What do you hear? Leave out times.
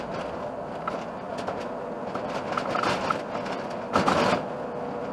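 Iveco Urbanway city bus driving and picking up speed, heard from inside the cab.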